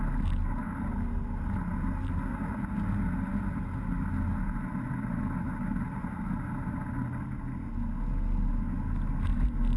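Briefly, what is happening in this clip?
Small outboard motor running at speed on a flat-bottom tunnel-hull skiff, over the rush of water from the wake. The engine pitch wavers as the boat turns.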